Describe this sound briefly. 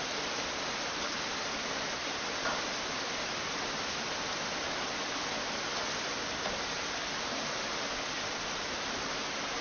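Steady rain: an even hiss with a few slightly louder drop taps now and then.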